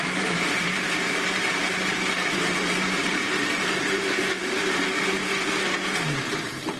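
Old electric blender grinding frozen strawberries with sugar, mint and water into a slush, running at full speed with a steady hum. About six seconds in the motor is switched off and its pitch falls as it winds down.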